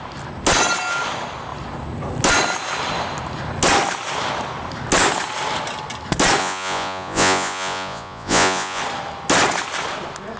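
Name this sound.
pistol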